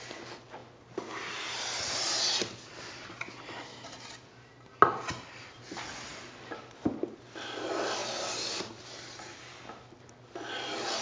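Hand plane run on its side along a shooting board, shaving the edge of a wooden board: three long planing strokes. A sharp knock comes about four and a half seconds in and a lighter one about two seconds later.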